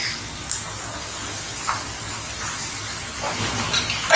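Murukku deep-frying in hot oil in a stainless steel kadai: a steady sizzle with a couple of light taps. Near the end comes one loud, ringing metal clang from the metal utensils.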